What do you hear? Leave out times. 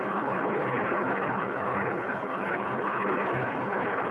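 Lake freighter's engine-room machinery running with a steady, dense mechanical noise.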